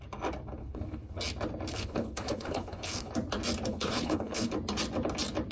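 Ratchet wrench clicking in quick runs as a nut is tightened onto a hood gas-strut ball-end stud, starting about half a second in.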